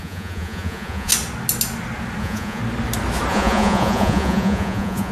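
A socket wrench on a spark plug in the cylinder head: a sharp metal click about a second in, then two quick clicks. A low steady hum runs under it, and a rushing noise swells up in the middle and eases off again.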